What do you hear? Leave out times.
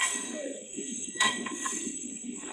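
A frying pan and spoon clinking and scraping against the rim of a stainless-steel mixer-grinder jar as fried vegetables are scraped in: four sharp metallic clinks.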